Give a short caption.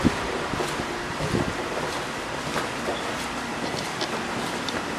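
Steady faint outdoor background noise with a low hum, broken by a few scattered sharp clicks and knocks.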